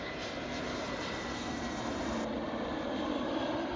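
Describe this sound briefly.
Jet airliner on landing approach: a steady engine roar with a high whine that slowly falls in pitch.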